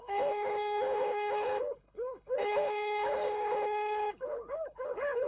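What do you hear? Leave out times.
Boar hounds giving tongue on a wild boar.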